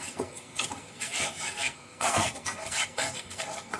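Spatula stirring and scraping thick masala gravy around a kadai, in a string of short scraping strokes at uneven spacing.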